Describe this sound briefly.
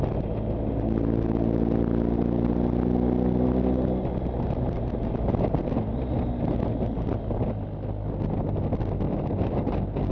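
Motorcycle engine heard from the rider's own bike, running under load and rising in pitch several times as it accelerates, with wind rushing over the microphone.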